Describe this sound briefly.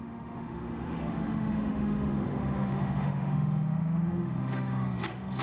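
Parade of fire engine and big-rig diesel trucks rolling past one after another, their engines running steadily.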